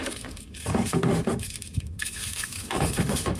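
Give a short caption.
Handling sounds of a small fish being landed and unhooked in a kayak.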